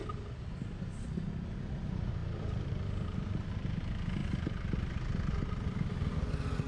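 Motorcycle engine running steadily at low revs, a continuous low rumble.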